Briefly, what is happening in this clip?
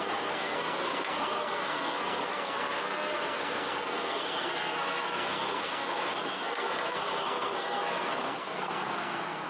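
New Holland L425 skid steer's four-cylinder Wisconsin engine running steadily, with scattered clanks and knocks from the machine.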